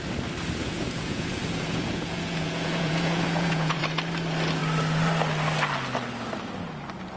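Range Rover's engine running under load as the 4x4 climbs a steep rocky track, with stones clicking and crackling under the tyres. The engine note holds steady through the middle and drops away near the end as the vehicle passes close by.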